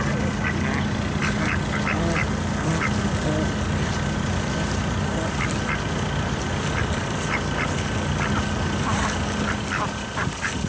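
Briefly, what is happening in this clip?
Ducks (mallards and domestic ducks) quacking in short, scattered calls.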